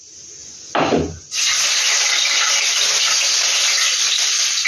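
Chopped onions dropped into hot ghee in a wok: a thud about a second in, then loud, steady sizzling as the onions start to fry.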